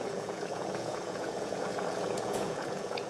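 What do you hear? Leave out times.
Water boiling in a stainless-steel food steamer, a steady bubbling hiss.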